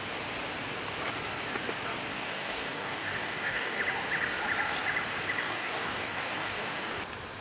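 Steady forest background hiss. About three seconds in comes a rapid rattling animal call of many quick pulses, lasting about two seconds. Near the end the background hiss drops off abruptly.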